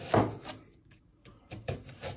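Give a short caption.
Meat cleaver slicing down through a vegetable, about five slow, separate strokes, each a short crunch ending in a knock of the blade on the work surface, with a few lighter taps between.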